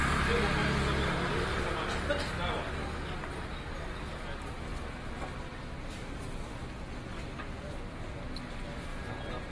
Kangle Rd., Yilan City - Coffee shop
Coffee shop on the roadside, Traffic Sound, Tourist
Sony PCM D50+ Soundman OKM II